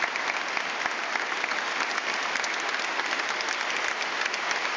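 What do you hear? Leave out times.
A church congregation applauding: loud, steady clapping that goes on without a break.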